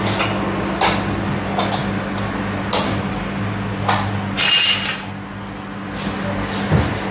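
Metal cookware clinking and knocking as a pressure cooker lid and kitchen utensils are handled: a few sharp clicks, then a louder metallic clatter a little past halfway, over a steady low hum.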